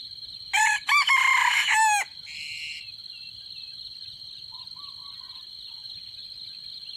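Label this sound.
rooster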